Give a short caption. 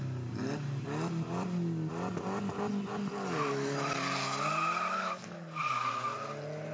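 Two cars revving on a drag-race start line, an Audi S3 8L (1.8-litre turbo four) and a Volkswagen, their engine notes bouncing up and down.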